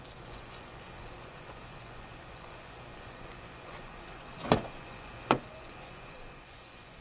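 Crickets chirping in a steady rhythm, about three chirps every two seconds. About halfway through come two sharp clacks less than a second apart, the first the louder: a car door being opened and shut.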